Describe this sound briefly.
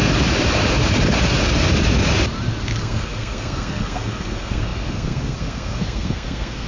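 Steady low outdoor rumble of wind on the microphone and distant traffic, with a few faint clicks.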